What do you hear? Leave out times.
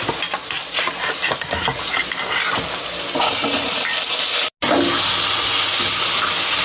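Blanched pork bones sizzling in hot oil and browned shallots in a metal stockpot.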